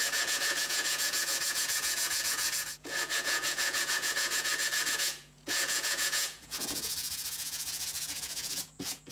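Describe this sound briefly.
Compact trim router running with a steady high whine as it cuts along the edge of a hardwood board.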